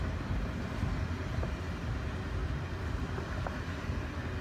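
Passenger cars of the Canadian Pacific Holiday Train rolling past: a steady low rumble of wheels on the rails, easing off slightly as the tail end of the train goes by.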